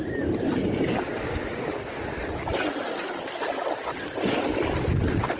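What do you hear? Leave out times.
Sea swell washing and splashing against shore rocks, rising and falling in irregular surges, with wind gusting on the microphone.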